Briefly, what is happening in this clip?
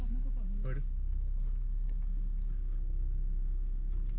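Car driving, heard from inside the cabin: a steady low engine and road rumble.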